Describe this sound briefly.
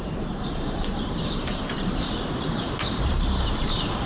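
Scattered short, high bird chirps over a steady low outdoor rumble.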